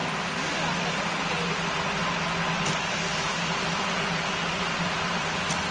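Mint and coriander leaves sizzling in hot oil in a large aluminium biryani pot, over the steady roar of a high-pressure gas burner.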